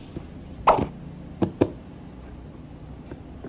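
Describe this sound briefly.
Handling knocks from a phone's cardboard retail box on a desk.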